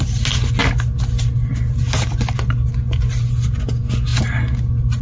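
Sticker-book pages being flipped and handled: light paper rustles and scattered taps, over a steady low hum.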